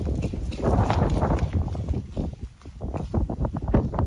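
Diwali firecrackers going off: a dense run of sharp crackles and pops, thickest about a second in and again near the end.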